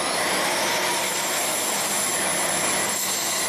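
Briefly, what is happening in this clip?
CNC lathe turning a brass part under flood coolant: a steady hiss of coolant spray over the running spindle and the cutting tool.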